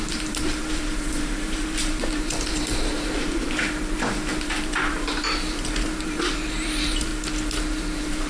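Computer keyboard keys clicking at irregular intervals, with a faint steady hum underneath.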